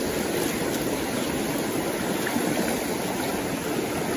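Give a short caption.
Fast-moving river water rushing steadily over rocks and through white water.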